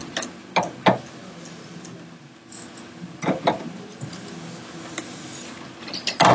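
Scattered light clicks and taps of a pen on an interactive whiteboard as it writes, over a faint low hum. One louder knock comes near the end.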